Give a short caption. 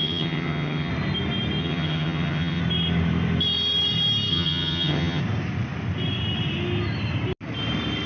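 Heavy street traffic heard from an open auto-rickshaw.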